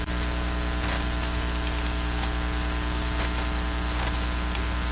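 Steady electrical mains hum with faint hiss, and a few faint ticks.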